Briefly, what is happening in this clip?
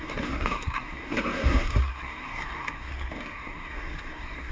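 Dirt bike engine running as it is ridden over a rough, rocky trail, heard close up from the bike itself, with a heavy low rumble throughout and scattered sharp knocks as the bike jolts over bumps.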